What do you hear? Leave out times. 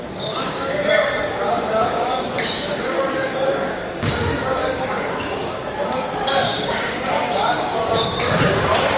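Basketball game sounds in a large, echoing gym: a basketball dribbling and bouncing on the hardwood court among players' and spectators' indistinct shouts and calls.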